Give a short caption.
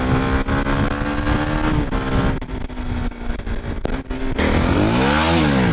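Yamaha WR 125 X's 125 cc single-cylinder four-stroke engine under way. The revs climb and level off in steps as it pulls through the gears.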